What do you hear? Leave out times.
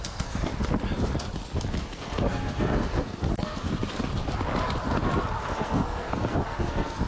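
A horse cantering over soft woodland ground, its hoofbeats falling in a steady rhythm, with wind buffeting the microphone.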